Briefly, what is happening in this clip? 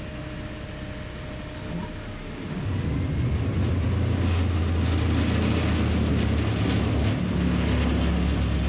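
A ferry's diesel engines running with a steady low rumble.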